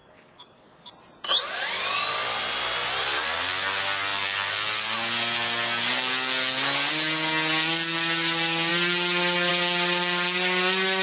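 A Turnigy CA 120-70 brushless outrunner motor swinging a 30x10 propeller starts abruptly about one and a half seconds in, after a few short clicks. It runs at high power for about ten seconds, the propeller drone climbing slowly in pitch under a high electric whine, then cuts off suddenly. The owner believes it is hitting the speed controller's current limit at full throttle.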